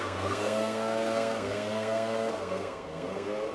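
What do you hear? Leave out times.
An engine running.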